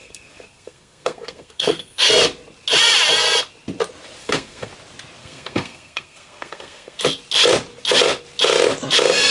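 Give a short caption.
Cordless Hercules driver running in short bursts, backing out the screws that hold an RV air conditioner's ceiling assembly. It runs in many brief spurts.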